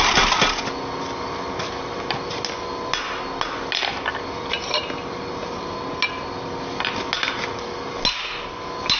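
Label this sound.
power hammer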